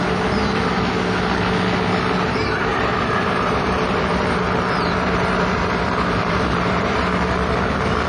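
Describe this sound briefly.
Steady outdoor background noise with a constant low hum, broken now and then by a few short, high, falling chirps.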